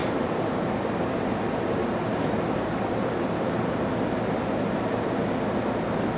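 Steady rushing noise with no rhythm, with a few faint light clicks over it.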